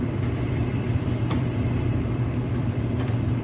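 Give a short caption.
Old York gas furnace running steadily, with the burners firing and the blower going: an even, low hum.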